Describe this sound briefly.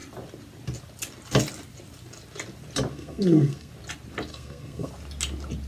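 Two people biting and chewing crispy fried egg rolls close to the microphone: irregular crunches and wet chewing.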